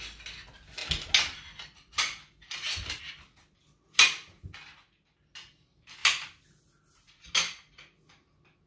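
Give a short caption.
Shock-corded aluminium camp-cot pole sections clinking and clacking as they are handled and slotted together.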